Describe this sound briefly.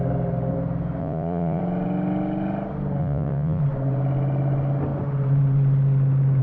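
1997 SVT Cobra's 4.6-litre DOHC V8 running through a BBK off-road X-pipe and Flowmaster 40 series mufflers, heard from inside the cabin while driving. Its note rises steadily under throttle and drops sharply several times as the five-speed manual is shifted.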